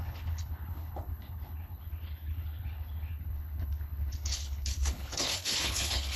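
Scattered light clicks and rattling from hand work, sparse at first and getting denser and louder about four and a half seconds in, over a steady low hum.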